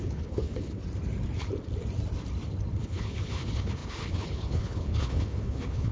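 Wind buffeting the microphone in a steady low rumble, with a sharp knock about half a second in and a clear plastic bag crinkling in the hands from about two and a half seconds in.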